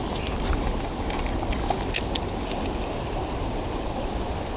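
Small creek running over stones as a steady low rush, with a sharp click at the start and another about two seconds in.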